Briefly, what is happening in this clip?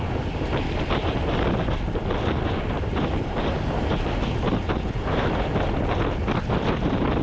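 Loud, steady wind rushing over the camera microphone from riding a road bike at speed.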